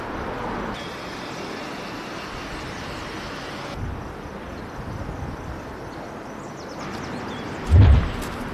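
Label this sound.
impact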